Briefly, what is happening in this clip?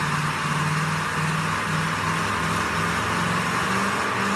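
Ford pickup doing a burnout: its engine is held at high revs while a rear tire spins and squeals.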